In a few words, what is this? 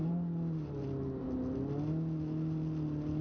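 car engine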